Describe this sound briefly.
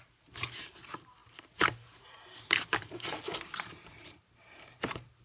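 Green glitter slime being squeezed and folded by hand, giving sharp clicking pops as trapped air bursts.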